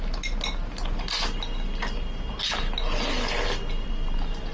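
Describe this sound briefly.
Eating at close range: chopsticks clicking against a ceramic bowl and noodles and boiled eggs being chewed.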